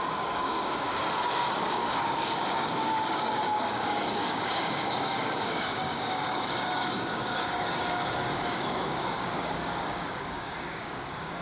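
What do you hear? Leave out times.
Boeing 777-300ER's twin GE90 turbofans at takeoff power.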